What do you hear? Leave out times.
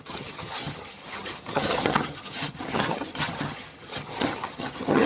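Zippers on an Under Armour Undeniable 5.0 duffel bag being pulled open and shut, over and over in short, irregular runs.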